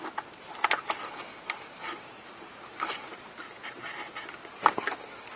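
Small irregular clicks and taps of a flat screwdriver prying at the plastic electrical connector of a radiator cooling-fan, working its locking tab loose.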